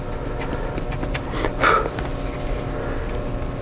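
Light scratchy rubbing of an isopropyl alcohol swab wiping old thermal paste off a laptop CPU die, over a steady low hum, with a brief louder sound about two seconds in.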